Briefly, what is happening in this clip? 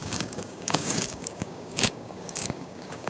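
Handling noise as the camera is pushed into place on the ground against a rough wall.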